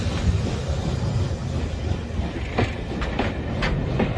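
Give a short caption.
Steam locomotive pulling away.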